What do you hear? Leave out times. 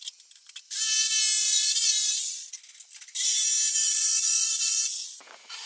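Benchtop bandsaw cutting a solid-wood board: a long, steady, high hissing cut with a whine.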